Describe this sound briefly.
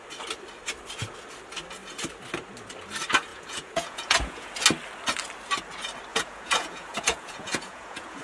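Digging bar striking and scraping stones and gravel in a wet pit.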